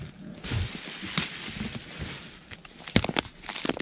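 Handling noise as purses and clothes are rummaged in a plastic tote: a stretch of rustling, then several sharp clicks and knocks in the second half as a purse is handled and opened.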